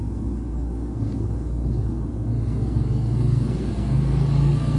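Low droning motor rumble, its hum shifting higher about four seconds in.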